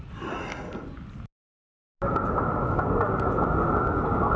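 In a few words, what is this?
noise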